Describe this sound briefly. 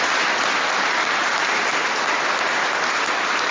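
Congregation applauding.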